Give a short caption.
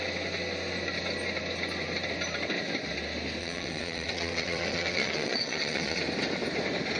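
Crawler bulldozer at work: its diesel engine running steadily under load, with the steel tracks clanking and a wavering squeal now and then.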